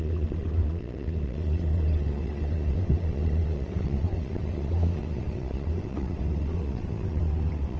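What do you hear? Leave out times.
Several large outboard engines on a performance catamaran idling together: a low, steady rumble that throbs slightly.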